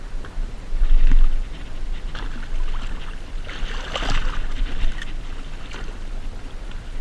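A bluefish released over a boat's side splashes into the water about three and a half to four and a half seconds in, among small knocks and water sounds at the hull, over a constant low rumble on the microphone.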